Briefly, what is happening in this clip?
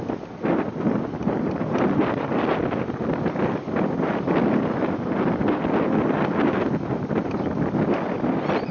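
Wind buffeting the camera's microphone in gusts, a loud rushing noise that drops away briefly a few times.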